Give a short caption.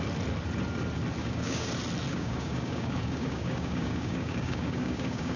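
A drag car launches off the line and accelerates hard down the strip.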